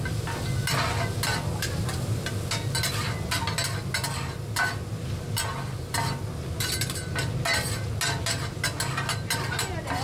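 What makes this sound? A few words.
griddle stir-frying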